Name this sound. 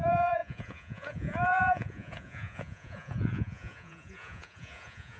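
shouting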